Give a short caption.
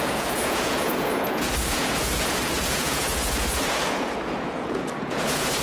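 Sustained automatic gunfire in rapid, overlapping bursts of shots.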